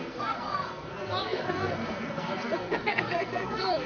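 Indistinct chatter of many voices talking at once in a busy restaurant dining room.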